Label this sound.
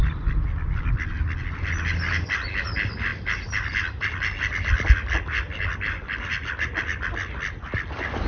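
duck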